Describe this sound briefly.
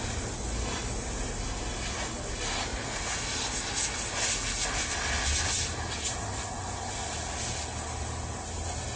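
Gravity-feed airbrush hissing as it sprays paint onto a plastic model tank turret.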